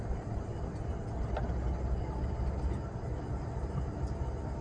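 CC201 diesel-electric locomotive, with its GE V8 diesel engine, idling at a standstill with a steady low rumble.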